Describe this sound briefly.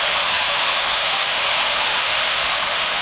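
Water poured into a hot frying pan of shredded cabbage and jalapeños, sizzling and hissing as it turns to steam.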